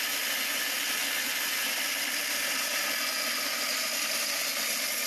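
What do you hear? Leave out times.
Small electric corn grinder running steadily under load, grinding dried corn kernels into cornmeal.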